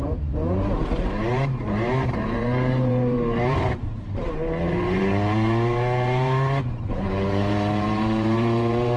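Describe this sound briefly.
1994 Mazda RX-7's 13B-REW rotary engine accelerating hard, heard from inside the cabin. Several short rising revs come first.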